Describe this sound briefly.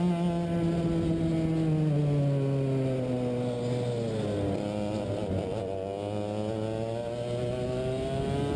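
Two-stroke racing kart engine at race pace, heard from on board the kart.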